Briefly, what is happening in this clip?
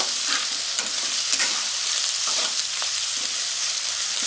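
Sliced onions, garlic and green chillies sizzling in a little oil in a kadai, stirred with a steel spatula that scrapes and clinks against the pan now and then.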